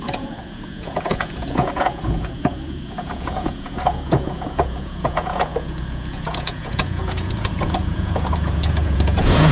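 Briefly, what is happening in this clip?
Close handling noises inside a metal cable cabinet: rapid small clicks, scrapes and rustles as a hand works among the bracket and cable glands and clears debris.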